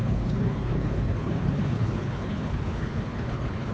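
Steady low rumble of city street traffic, with a couple of faint clicks at the start.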